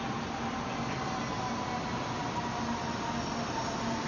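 Shinkansen bullet train pulling into the platform. Its cars rush past with a steady roar of air and wheels, and a faint electric motor whine sinks slowly in pitch as the train slows to a stop.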